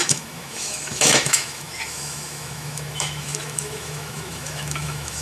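Small sharp clicks and taps of a precision screwdriver and gloved fingers on an opened iPad mini while a tiny screw is driven in, loudest as two clicks about half a second in. A steady low hum runs under the second half.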